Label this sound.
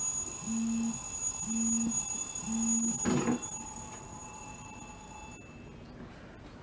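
phone alarm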